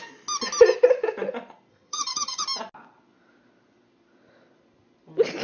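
Rapid high-pitched squeaks, about six a second, in two bursts over the first three seconds, then a short noisy burst near the end.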